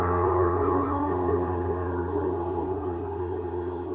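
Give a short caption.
A large hanging gong ringing out after a single strike.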